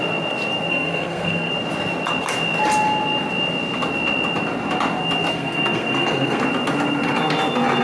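A steady high-pitched alarm tone sounds without a break in the subway station elevator. A few sharp clicks come about two and a half seconds in and again about five seconds in, and a short lower beep about three seconds in.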